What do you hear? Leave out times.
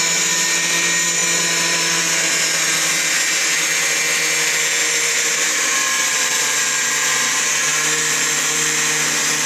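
A 4.5-inch angle grinder with a thin cutoff wheel cutting through the rusted sheet-metal rocker panel of a pickup, a steady high whine.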